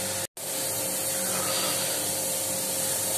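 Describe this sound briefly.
Soaked rice and chickpeas being handled in metal pots: scattered light clinks and wet scrapes in short clusters, over a steady low hum.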